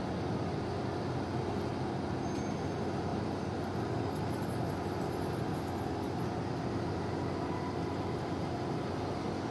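Helium gas venting from an MRI scanner's rooftop quench pipe, a steady rushing noise that holds even throughout. It is the sign of the superconducting magnet quenching, its liquid helium boiling off and being dumped outside.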